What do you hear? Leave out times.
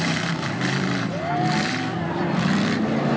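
V8 demolition derby cars revving hard, their engine notes rising and falling again and again as they accelerate and reverse, with several sudden metal-crunching hits of car on car.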